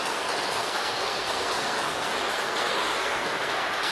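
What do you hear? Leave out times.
Audience applauding, steady.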